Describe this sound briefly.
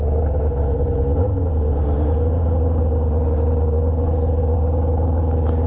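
Yamaha XJ6's inline-four engine running through an Atalla straight-pipe exhaust, at low, fairly steady revs as the motorcycle is ridden slowly.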